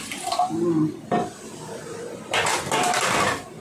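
Metal spoon clinking and scraping against a stainless steel bowl as coconut cream is stirred with hot water; a quick run of clinks comes about two and a half seconds in.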